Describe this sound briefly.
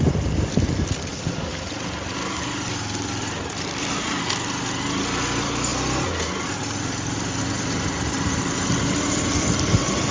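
A motor vehicle driving along with its engine running steadily, under wind rumbling on the microphone.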